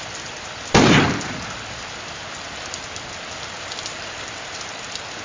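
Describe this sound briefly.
Steady rain falling.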